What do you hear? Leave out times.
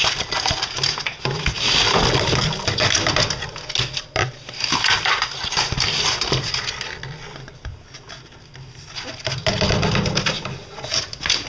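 Irregular rustling, scraping and light clicking from cardboard and the wire bars of a rabbit cage being knocked and handled, coming in bursts with a couple of quieter pauses.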